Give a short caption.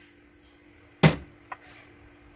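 Glass jar, glasses and spoon clinking and knocking on a stone counter as ingredients are added to a glass jar.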